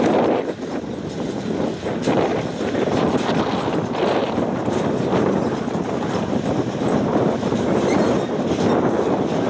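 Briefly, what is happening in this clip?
Sliding-wall freight wagons (Habis) rolling slowly along the track, a steady rumble of wheels on rail with some clicking over the rail joints.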